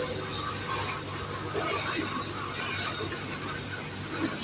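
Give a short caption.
Steady high hiss from a gas burner and the long eggplant roasting over its flame on a wire rack.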